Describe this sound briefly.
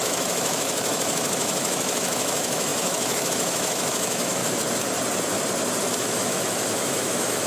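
BABA multi-head computerized embroidery machine running steadily, its needle stitching rapidly as the cording attachment couches metallic silver cord onto fabric.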